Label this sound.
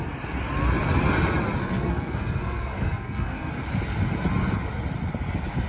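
truck engine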